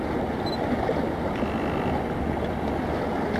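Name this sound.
wind and water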